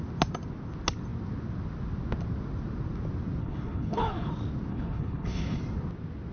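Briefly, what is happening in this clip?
Sharp knocks of a machete chopping into a husked coconut, scattered over a steady low rumble.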